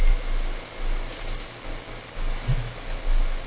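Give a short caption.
A few faint computer mouse clicks, some in quick pairs, over near-silent room tone with a steady low hum.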